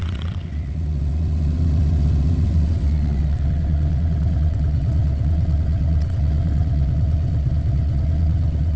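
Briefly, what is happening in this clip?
Harley-Davidson touring motorcycle's V-twin engine running, its pitch rising and falling.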